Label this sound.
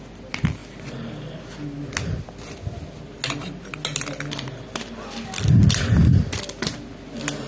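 pens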